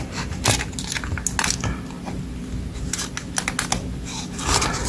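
A few faint, scattered clicks and scrapes from a screwdriver bit turning in a stripped Phillips screw in a brass padlock body. The bit is slipping in the worn-out screw head.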